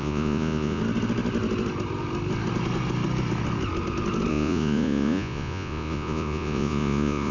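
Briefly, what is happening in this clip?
Yamaha WR450F single-cylinder four-stroke dirt bike engine under way on a trail, revving up and dropping back several times as the throttle is worked.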